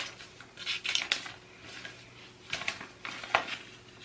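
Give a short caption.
A paper instruction leaflet and a cardboard pregnancy-test box being handled, crinkling and tapping in several short bursts.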